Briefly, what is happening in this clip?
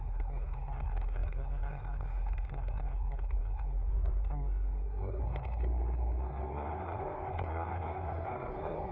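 Sea-Doo personal watercraft engine running under way.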